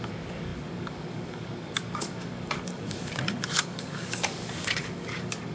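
Plastic protective film being picked loose with a fingernail and peeled off the metal casing of a slim external DVD writer: a run of sharp crackles and clicks starting about two seconds in and lasting a few seconds.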